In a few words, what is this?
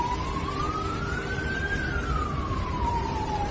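siren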